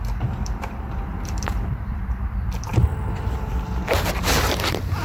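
Scattered clicks and a short rustle of handling inside a car cabin, with the engine off, over a low steady rumble; one sharper click comes about two and a half seconds in.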